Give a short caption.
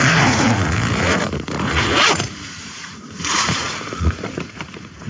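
A Hilleberg tent's door zip being pulled open in several rasping strokes.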